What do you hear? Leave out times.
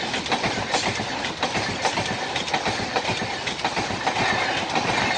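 Express train passing close by at speed.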